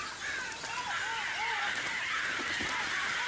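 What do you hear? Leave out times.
A large flock of birds calling, many short squawking cries overlapping in a dense, unbroken chorus.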